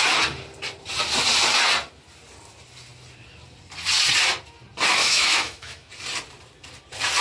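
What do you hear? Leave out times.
A gloved hand rubbing down a plastered wall in rough scratchy strokes: a longer stretch of rubbing first.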